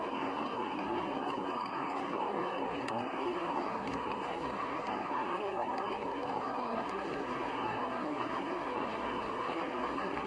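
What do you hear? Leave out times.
Model train running on its track, heard from a camera riding on one of the coaches.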